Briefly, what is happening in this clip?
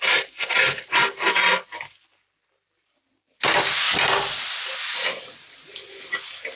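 Metal spatula scraping and knocking on a blackened iron griddle while leaf-wrapped fish parcels are turned, with hissing from the pan.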